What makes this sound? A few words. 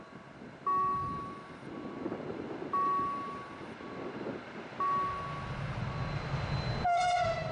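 freight train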